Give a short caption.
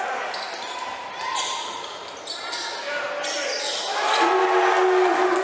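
Live basketball game sound in a large hall: the ball bouncing on the hardwood court amid the knocks of play, with voices calling out and echoing in the hall.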